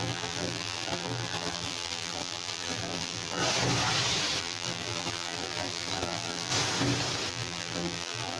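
Marinated chicken pieces sizzling as they fry in a metal pot, with a metal spoon stirring and scraping the pot now and then. The chicken is cooking down in its own liquid until the water is gone.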